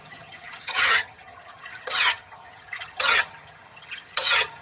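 Water splashing in short, regular strokes, four of them about a second apart.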